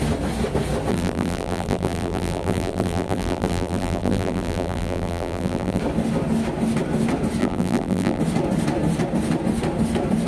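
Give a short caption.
Roll die-cutting machine running in production, feeding a paper web and die-cutting paper-cup blanks with a fast, even, rhythmic clatter of press strokes over a steady motor hum.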